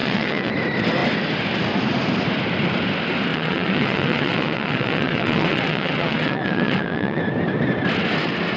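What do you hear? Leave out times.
Loud, steady rush of wind buffeting the phone's microphone over the running noise of the vehicle they are riding on.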